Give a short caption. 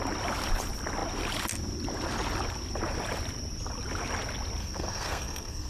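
Shallow creek water running and lightly splashing around someone wading.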